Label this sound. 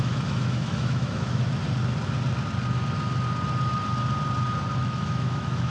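diesel locomotive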